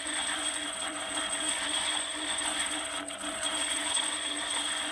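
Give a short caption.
Electric grinder motor running with a steady whine while a drill bit clamped in a sharpening jig is ground against its stone, putting a facet on the bit's point.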